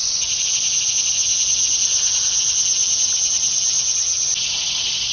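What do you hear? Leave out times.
A steady, high-pitched insect chorus in a summer garden.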